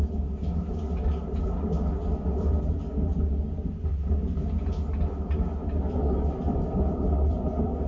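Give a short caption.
High-pressure sewer jetter running, driving a Warthog rotating nozzle through the drain line to clear hair from the pipe. It starts suddenly and runs as a loud, steady rumble with a steady hum over it.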